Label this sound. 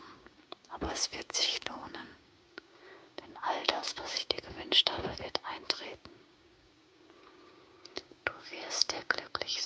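whispering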